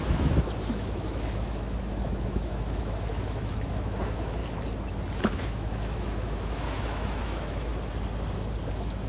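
Ship's wake waves breaking and churning against a river bank for about a second, then a steady wash of wind and water with a low hum beneath it. A single sharp click sounds about five and a half seconds in.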